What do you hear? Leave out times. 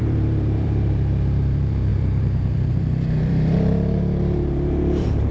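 KTM motorcycle engine heard on board through a helmet microphone while riding, with wind rush.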